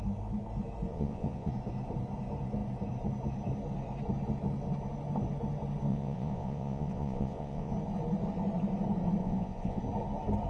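An electric car's driveline turning as the car rolls: the drive unit's output shaft and propshaft joint spinning beneath the floor, heard as a low rumble with a steady hum, a little louder near the end.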